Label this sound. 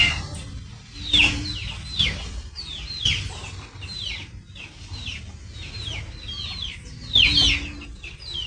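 rooster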